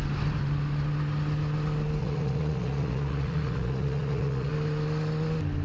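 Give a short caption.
Inline-four motorcycle engine running at steady cruising revs under wind rush, its note rising slowly.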